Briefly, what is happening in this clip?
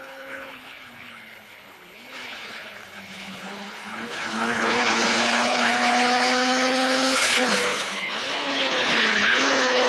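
Opel Astra GSi 16V Group A rally car's 2.0-litre four-cylinder engine revving hard through a stage, its note climbing and dropping over and over with gear changes and lifts into corners.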